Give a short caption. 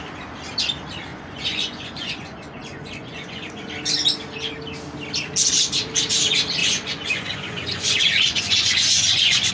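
A flock of caged budgerigars chattering.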